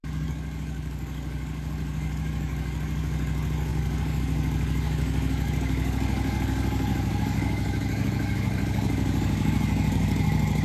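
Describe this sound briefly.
2020 Suzuki V-Strom 1050's V-twin engine idling steadily.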